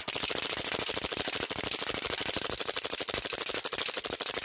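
Airsoft gas-blowback Glock 18 on compressed air firing a long full-auto string from a drum magazine: a rapid, even stream of sharp clicks.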